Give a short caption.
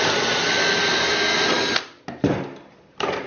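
Power drill running at a steady speed, driving a Kreg stepped pocket-hole bit through the R3 jig into the wood.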